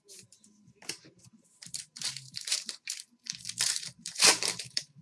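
A foil trading-card pack being torn open and crumpled by hand: sparse light crinkles at first, then a dense run of loud crackling tears from about one and a half seconds in, loudest shortly before the end.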